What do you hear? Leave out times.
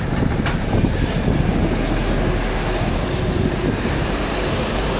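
Road traffic on a busy city street.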